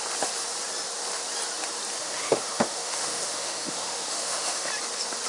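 Steady high hiss of insects chirring in the grass, with two sharp clicks close together about two and a half seconds in.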